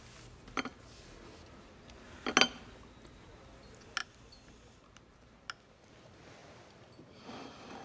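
Scattered clinks and knocks of dishes and cutlery in a quiet room, the loudest a quick double knock about two and a half seconds in, with a soft rustle near the end.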